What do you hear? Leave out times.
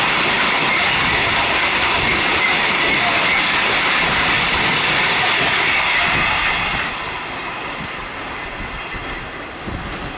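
Autorack freight train of car-carrier wagons passing close by: a loud, steady rush of wheels on rail with clickety-clack and a thin wheel squeal.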